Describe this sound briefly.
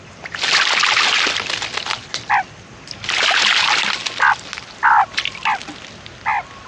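Australian magpie bathing in a bird bath.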